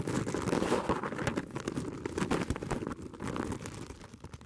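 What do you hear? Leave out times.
Handling noise on the camera's microphone: rustling and crackling in uneven swells, with many sharp clicks scattered through it.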